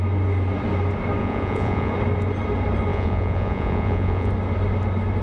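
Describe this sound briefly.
An NYC Subway pump work train approaching through the tunnel into the station, with a steady low drone from its lead unit.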